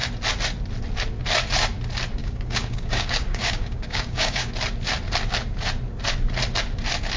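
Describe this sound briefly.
ShengShou 8x8x8 plastic puzzle cube being turned rapidly by hand in a speedsolve.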